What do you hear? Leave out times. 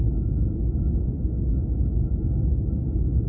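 Airliner cabin noise in flight: the steady rumble of the jet engines and rushing air, with a faint steady hum riding on top.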